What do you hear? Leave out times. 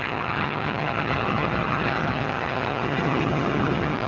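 Turbofan jet engines of landing aircraft: a steady engine noise with several high whining tones that slowly fall in pitch, over wind rumble on the microphone.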